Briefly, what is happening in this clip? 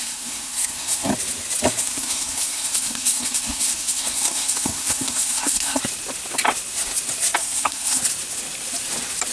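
Scattered light metallic clicks and knocks of small turned metal parts being handled at a stopped lathe's chuck.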